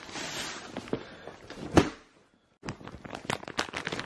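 Plastic shopping bag rustling as a hand digs through it, with a sharp snap about halfway. After a short pause, the clear plastic packaging of a bedsheet set crinkles in quick crackles near the end.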